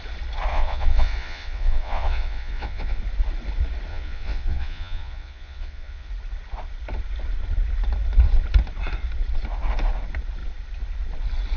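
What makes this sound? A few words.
kayak paddle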